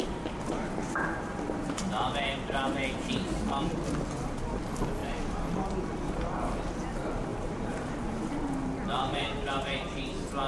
Bratislava I Slovenská republika - vendor of bratislava's big issue 'nota bene'
Actually this guy used to be a well known street vendor of all kinds of newspapers in Bratislava, well known especially for his characteristic chant.